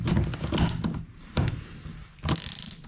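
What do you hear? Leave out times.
Irregular metallic clicks and clunks of a hand tool turning a cube-type caliper piston tool, unscrewing a Honda rear brake caliper piston counterclockwise out of its bore.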